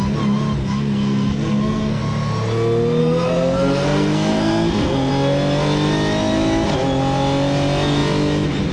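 Renault Mégane Trophy race car's 3.5-litre V6 engine heard on board, holding steady revs through a corner, then accelerating hard with rising pitch. It shifts up a gear about halfway through, again about two seconds later, and once more near the end.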